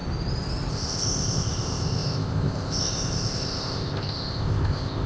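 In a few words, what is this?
bird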